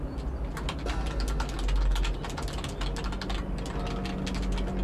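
Fast typing on a computer keyboard: quick irregular runs of key clicks, starting about a second in.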